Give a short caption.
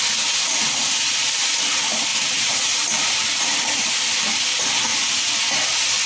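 Snake gourd and cucumber pieces sizzling in oil in a kadhai while a metal spoon stirs and mixes them, with a steady hiss and light irregular scrapes and knocks of the spoon against the pan.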